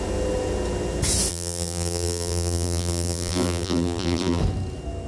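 Air-operated sliding doors of a Hankyu 6000-series train closing. A sudden loud hiss of air starts about a second in and runs for about three seconds. Several knocks come near its end as the door leaves slide shut and meet, then the hiss stops.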